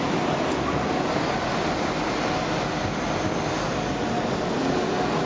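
London Midland Class 172 Turbostar diesel multiple unit running slowly into the platform and past, under a concrete station canopy: a steady rumble of its diesel engines and its wheels on the rails.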